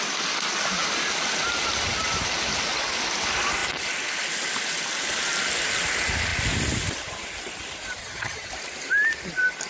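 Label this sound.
creek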